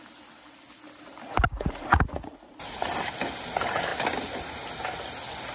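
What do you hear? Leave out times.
Water rushing down plastic rain gutters and a slide in a steady hiss, with wooden balls knocking and clattering as they roll along the channels.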